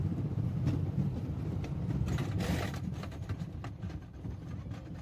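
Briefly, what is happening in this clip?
Wooden roller coaster train rumbling and clattering over its wooden track as it leaves the station.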